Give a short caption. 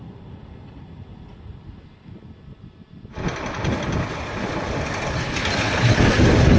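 Volvo FMX tipper truck's reversing alarm beeping again and again at one pitch as it backs up, over the diesel engines of the truck and a Volvo crawler excavator working in broken rock.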